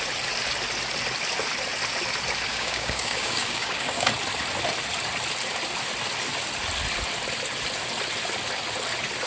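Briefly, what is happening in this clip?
Shallow stream trickling steadily over rocks.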